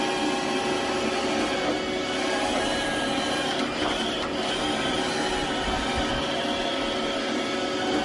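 Robot vacuum running on carpet while edging along the base of a sofa: a steady motor whine with several held tones over brush and suction noise, with a couple of soft low thumps in the second half.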